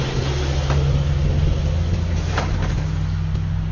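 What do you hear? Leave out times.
A car engine running steadily, with a few light knocks and rustles as pieces of firewood are put into a woven plastic sack.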